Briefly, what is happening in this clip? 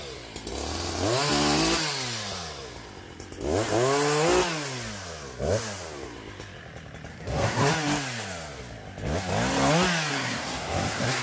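Husqvarna 362XP two-stroke chainsaw limbing an oak, revving up and down again and again as it goes through the branches.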